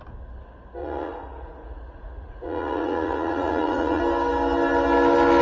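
Air horn of CSX locomotive 1776 sounding for a grade crossing: a blast about a second in, then a long blast from about two and a half seconds in that grows louder as the train approaches. A steady low rumble runs underneath.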